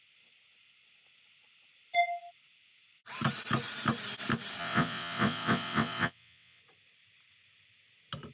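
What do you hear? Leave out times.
Cordless drill driving long screws into a wooden board in several bursts. The motor whine rises in pitch as it spins up, and runs of sharp clicks come between the bursts.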